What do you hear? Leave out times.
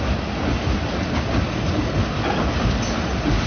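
Loaded open-top hopper cars of a freight train rolling past at close range, with a steady rumble of steel wheels on the rail. Brief high-pitched wheel squeals break in about half a dozen times.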